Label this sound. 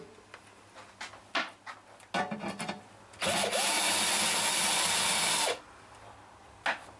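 cordless drill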